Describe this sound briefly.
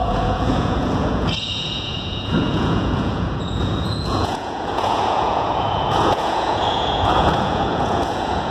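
Squash rally: the ball struck repeatedly by rackets and smacking off the court walls, with short high squeaks of players' shoes on the court floor.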